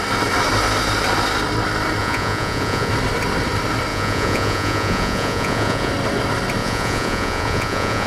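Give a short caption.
Yamaha MT-15's 155 cc single-cylinder VVA engine running at highway cruising speed, with wind rushing over the action camera's microphone.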